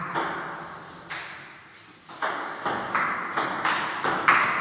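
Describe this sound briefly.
Table tennis rallies: the celluloid ball clicking sharply off the paddles and the table, each click with an echo from the hard-walled room.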